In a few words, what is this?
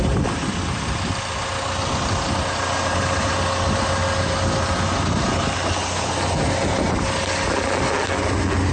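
excavator engine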